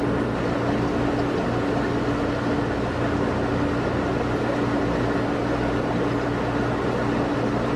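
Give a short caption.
Steady mechanical hum with water noise from aquarium air pumps and filters, holding one constant low tone.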